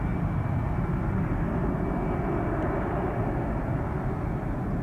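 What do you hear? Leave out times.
Airbus A319-111's twin CFM56-5B turbofan engines spooling up to takeoff thrust.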